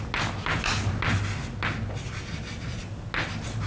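Chalk writing on a blackboard: a quick run of short taps and scratches over the first two seconds, then a lull and one more sharp tap near the end.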